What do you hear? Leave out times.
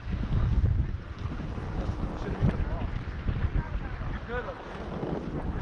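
Wind buffeting the microphone of a camera carried downhill on skis, a continuous low rumble, with skis sliding over packed snow.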